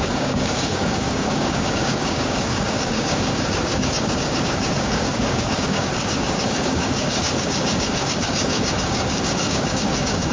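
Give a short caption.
Wax crayon shading back and forth on paper over a wooden table.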